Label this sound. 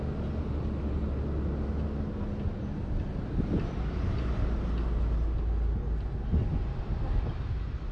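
machinery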